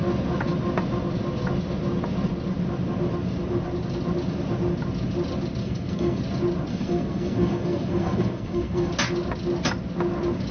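Cab interior of a ČD class 340 electric locomotive running at speed: a steady rumble with a pulsing hum, and a few sharp clicks about eight and a half and nine and a half seconds in and again near the end.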